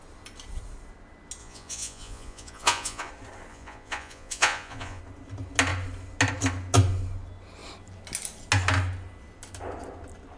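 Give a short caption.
Scattered sharp metallic clinks and knocks from handling a steel telescopic drawer channel and hand tools while fixing it to a kitchen cabinet's side panel.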